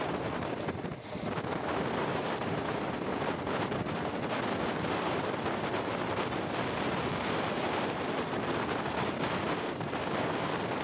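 Wind buffeting the microphone held out of a moving passenger train, over the steady running noise of the train, with a brief lull a little under one and a half seconds in.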